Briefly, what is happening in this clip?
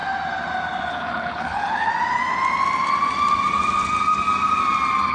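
Fire engine's horn blasts briefly.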